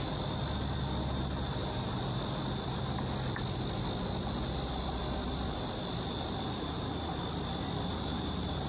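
A steady high-pitched insect-like drone over a low hum, with one faint sharp click about three and a half seconds in.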